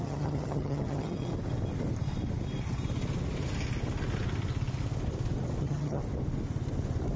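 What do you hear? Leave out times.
Motorcycle engine running steadily at riding speed, heard from the rider's seat with a constant low hum under road and wind noise.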